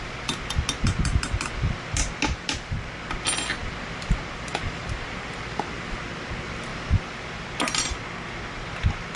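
A metal measuring spoon clinking against a glass measuring cup and a glitter jar as glitter flake is scooped and tapped into heated plastisol: quick strings of light, sharp taps, with a brief rattle and jar-lid clicks later.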